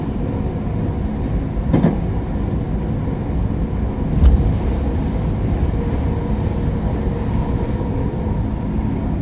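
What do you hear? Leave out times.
Running sound of a JR West 223 series 0 subseries electric multiple unit with Toshiba GTO inverter, heard from inside the car: a steady low rumble of the wheels on the rails.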